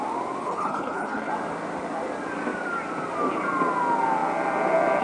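A siren wailing: one tone rising slowly in pitch for about two seconds, then falling for about three, over a steady background hiss.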